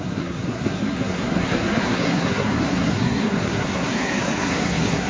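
Surf washing in on the shore, with an engine running steadily underneath.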